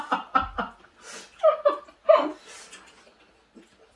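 A person laughing: a quick run of ha-ha pulses that trails off about a second in, then a couple of short gliding vocal sounds around two seconds in.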